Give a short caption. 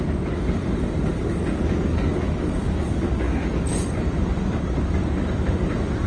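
An R62A subway train rumbling slowly into an elevated station along the platform, its wheels running over the steel structure.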